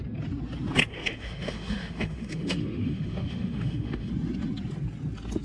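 Low steady outdoor rumble with a handful of sharp clicks and knocks, the loudest about a second in, as a mesh keep net full of fish is held and moved.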